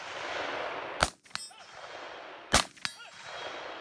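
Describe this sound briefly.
Gunshots, some from a pistol, fired singly, in pairs and in quick strings of up to about six.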